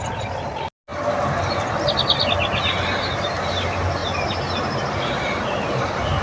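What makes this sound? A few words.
birds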